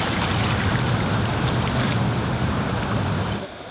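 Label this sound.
waves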